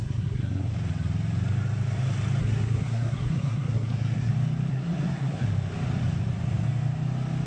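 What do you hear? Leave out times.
Kawasaki side-by-side UTV engine running steadily at modest revs, rising and falling a little in pitch.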